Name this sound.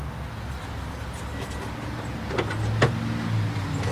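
car engine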